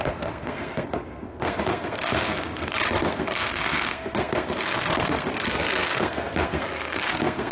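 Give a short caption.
New Year fireworks going off: many sharp bangs in quick, irregular succession, one after another without a break.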